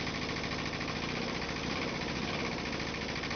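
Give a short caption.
Kubota Z482 two-cylinder diesel running with a steady clatter.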